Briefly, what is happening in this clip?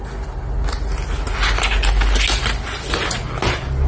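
Hands handling a cardboard colored-pencil box: scattered light taps and knocks against the cardboard.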